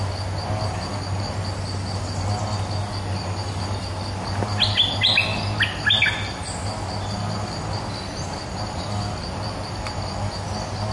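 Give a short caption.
A bulbul used as a trapping decoy (Thai 'nok dok taeng', Malay merbah) calling from its cage.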